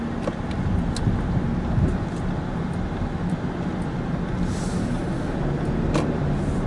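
In-cabin running noise of a Subaru Impreza Sport 1.6i-L with its 1.6-litre FB16 flat-four and Lineartronic CVT, driving through town: a steady low rumble of engine and tyres on the road. A few light clicks come through, and a brief hiss about five seconds in.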